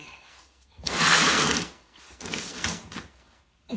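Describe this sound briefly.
A plastic laundry basket is shoved step by step up bare wooden stairs, with hands and knees landing on the treads.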